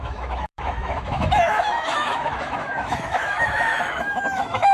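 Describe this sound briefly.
Many gamefowl roosters crowing from their pens, one call after another and often overlapping.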